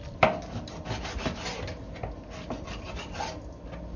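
Kitchen knife slicing raw chicken on a plastic cutting board: soft rasping cuts with light taps of the blade on the board, the sharpest about half a second in.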